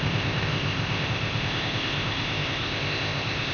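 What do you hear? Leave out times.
Drone's motors and propellers running in flight, a loud steady buzzing hum heard close up through the drone's own onboard camera; the pitch wavers slightly as it manoeuvres.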